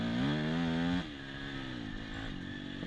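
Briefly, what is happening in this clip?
Honda CRF250X dirt bike's single-cylinder four-stroke engine running under way, its revs rising and falling as the throttle is worked.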